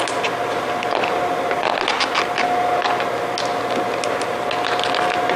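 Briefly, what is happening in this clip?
Chrome vinyl wrap film being worked down with a squeegee, giving irregular sharp crackles and ticks as it is pressed and tucked tight into the grille's edges, over a steady hum.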